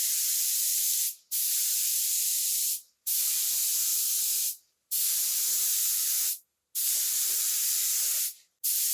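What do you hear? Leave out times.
Gravity-feed spray gun on compressed air spraying car paint in repeated short passes.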